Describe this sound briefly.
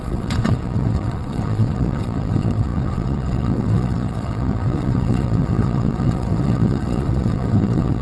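Steady low rumble of wind buffeting and road vibration picked up by a GoPro Hero 2 mounted on a bicycle's handlebars as the bike rolls along a paved path.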